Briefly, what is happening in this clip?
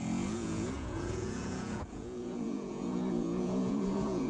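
Dirt bike engine revving up and down as it is ridden over a rough trail.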